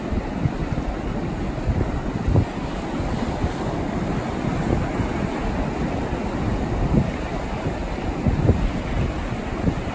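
Shallow sea surf washing in over sand at the water's edge: a steady rushing hiss of breaking foam and swash. Wind on the microphone adds frequent short, low, gusty rumbles.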